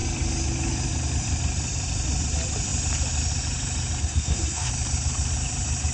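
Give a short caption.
Steady low hum of an engine running at idle, even and unchanging throughout.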